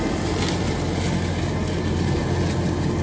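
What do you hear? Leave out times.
JCB Fastrac tractor running steadily while its rear-mounted Cyclone twin-blade chopper shreds dry sunflower stalks: a steady engine drone under a dense chopping and crunching noise. It eases off gradually as the tractor pulls away.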